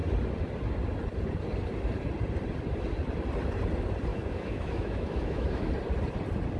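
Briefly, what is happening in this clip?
Tank cars and open hopper cars of a long freight train rolling past: a steady rumble of steel wheels on the rails.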